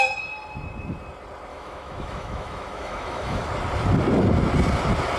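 A DE10 diesel-hydraulic locomotive sounds a short horn blast that dips in pitch as it dies away, then its diesel engine rumbles louder and louder as it throttles up, pulling its train away.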